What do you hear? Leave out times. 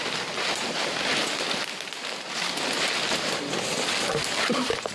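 Footsteps crunching through dry leaf litter and twigs on a forest trail, a dense crackle of small snaps.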